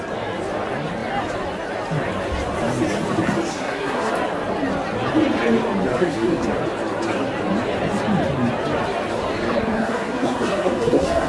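Café crowd ambience: many people talking at once in indistinct, steady chatter.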